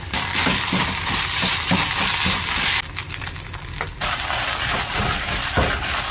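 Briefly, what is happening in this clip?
Food sizzling in a hot frying pan while being stirred, with a spatula scraping and tapping against the pan. The sizzle grows loud and dies back several times.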